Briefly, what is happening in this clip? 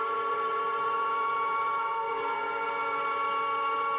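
Hockey goal light's built-in goal horn sounding through its own speaker, triggered by its remote: a long steady horn of several tones together.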